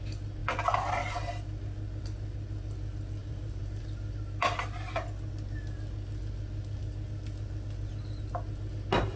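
Wooden spatula scraping and knocking against frying pans as minced meat is lifted from one pan onto eggs in another. There are three sharp taps, the loudest about four and a half seconds in, and a brief scrape after the first, over a steady low hum.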